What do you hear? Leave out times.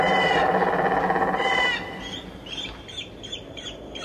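Bird calls.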